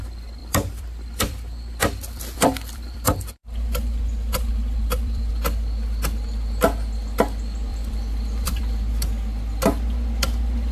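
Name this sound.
machete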